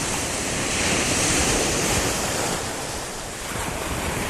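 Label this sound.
ocean surf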